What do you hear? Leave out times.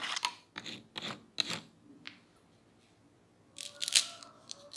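A crisp deep-fried potato churro snapped in half by hand.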